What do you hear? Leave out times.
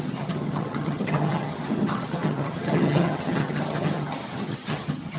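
Horses moving about loose on indoor arena footing: irregular hoof beats and thuds.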